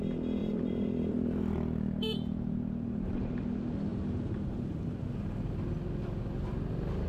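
Motorcycle engine running steadily on the road, with wind and road rumble, and a brief horn toot about one and a half seconds in.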